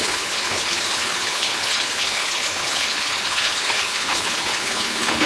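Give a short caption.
Vinegar sauce with sliced vegetables simmering in a frying pan over high heat: a steady fine crackle and sizzle.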